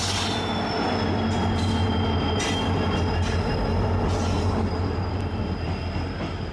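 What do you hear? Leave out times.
WDG4 diesel locomotive approaching and passing, growing steadily louder with a low engine drone.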